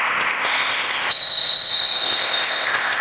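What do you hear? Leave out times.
Spectators clapping in a gym: a steady, dense patter of applause.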